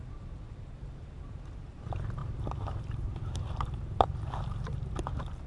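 A hand squeezing and mixing raw pork ribs with marinade in a plastic bowl: wet squelching with small clicks and smacks, starting about two seconds in and lasting a few seconds.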